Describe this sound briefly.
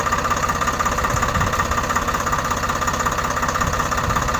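Three-cylinder diesel tractor engines idling with an even low chugging.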